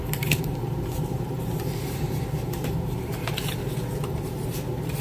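Steady low background hum of a small room, with a few faint clicks.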